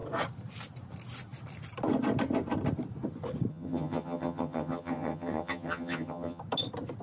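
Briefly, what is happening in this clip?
Steel C-clamp screws being turned down by hand onto pine boards: metal threads clicking and rubbing, with knocks of wood and metal.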